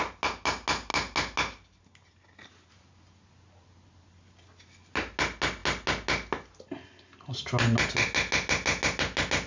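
Knife working out a hole in a piece of green wood: quick runs of light, slightly ringing taps, about six a second. There are three bursts, the last one, near the end, faster and longer.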